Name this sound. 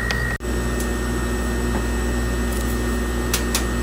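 room tone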